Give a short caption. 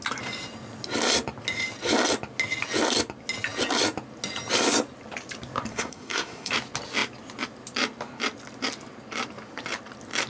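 Close-miked eating sounds: a person chewing and slurping instant cup noodles in short bursts with pauses between them.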